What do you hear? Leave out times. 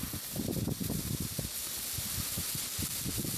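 Several Nico coloured sparklers burning in the hand, giving a steady fizzing hiss, with an irregular low rumbling underneath.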